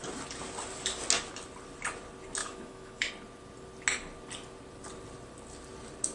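Close-miked mouth sounds of a person eating supreme pizza: chewing with wet lip smacks and sharp clicks about every half second to second, and a bite into a slice near the end.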